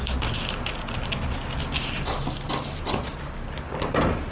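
Scissors snipping through pattern paper in short, scattered cuts, with light paper rustling, and a louder thump about four seconds in as the paper and scissors are handled.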